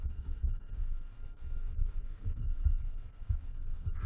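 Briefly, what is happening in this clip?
Uneven low rumble and irregular thumping of a boat-mounted camera's microphone being buffeted as the boat moves on the river, with a faint steady high whine underneath.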